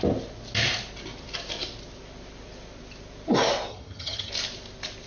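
Glass jar of instant coffee being opened by hand: a couple of sharp clicks as the lid comes off, then faint crackling as the seal is pulled back. A short breath comes about halfway through.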